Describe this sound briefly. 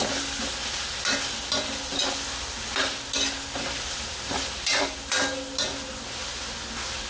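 Ground beef and sliced hotdogs sizzling in a metal wok while a metal spoon stirs them, with a steady hiss and irregular sharp clinks and scrapes of the spoon against the pan.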